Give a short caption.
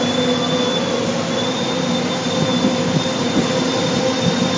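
Quadcopter's electric motors and propellers running steadily: a hum with a thin, high whine above it.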